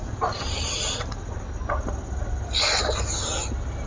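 Close-miked mouth noises of a person eating curry with his hands: a few wet clicks and two short hissing breaths, the second and louder one about three seconds in.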